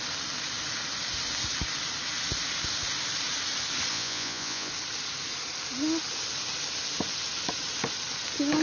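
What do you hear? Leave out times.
Butter sizzling in a hot pan: a steady frying hiss.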